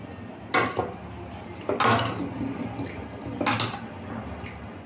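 Metal ladle knocking and scraping against a metal kadhai as curry is ladled out, three separate clatters about a second apart, the middle one the loudest.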